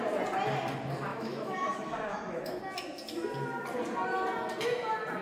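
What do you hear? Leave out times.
Several children talking over one another, with scattered clicks and knocks of plastic and objects being handled on the tables.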